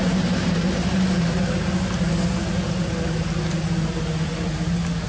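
A steady engine hum, slowly fading away.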